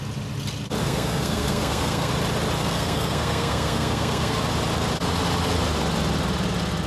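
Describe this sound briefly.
Engine of a Can-Am side-by-side converted into a tracked mower, running at a steady pitch while it cuts tall pasture grass.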